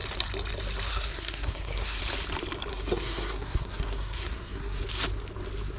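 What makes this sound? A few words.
water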